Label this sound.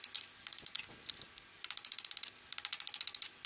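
knife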